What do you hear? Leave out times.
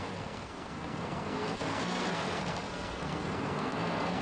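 A car stuck in mud, its engine running while the tyres spin and churn mud and water.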